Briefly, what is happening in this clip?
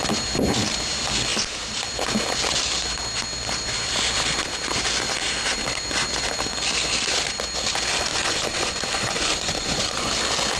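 Folded paper origami units rustling and crinkling as they are handled and slotted together into a cube.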